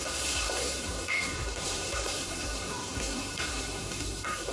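Wooden spatula stirring raw rice and moong dal through hot ghee in an aluminium pressure cooker, with a light sizzle and the spatula knocking and scraping against the pot a few times.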